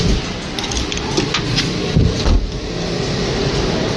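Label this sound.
car trunk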